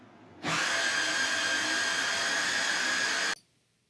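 Small electric food processor motor running for about three seconds with a steady whine while its blade grinds a thick cauliflower, cheese, flour and egg batter; it starts about half a second in and cuts off suddenly near the end.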